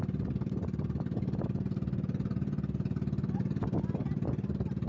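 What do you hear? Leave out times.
Motor of a small outrigger boat running steadily under way, a loud even drone heard from on board.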